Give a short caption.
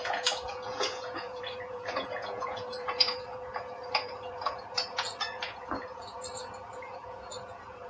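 Metal hand-lever citrus press squeezing sweet lime halves: scattered clicks and knocks of the lever and press cup.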